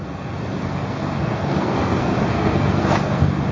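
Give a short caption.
Ocean surf washing on a beach with wind on the microphone, fading in and out.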